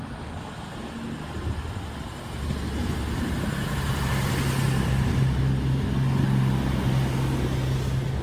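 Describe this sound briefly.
CrossCountry Voyager diesel multiple unit running along the platform past close by.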